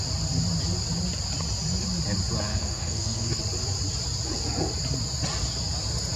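Steady insect chorus: a continuous high-pitched buzz in two close pitches, over a low background rumble.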